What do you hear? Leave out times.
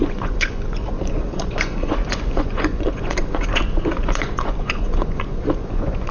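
Close-miked eating of spicy snails: irregular little clicks and cracks of snail shells being handled and picked open with a toothpick, mixed with chewing.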